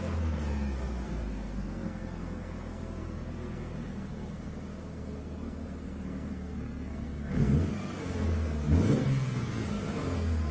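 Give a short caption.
Mitsubishi Lancer Evolution VIII's turbocharged 4G63 inline-four running stationary, heard inside the cabin.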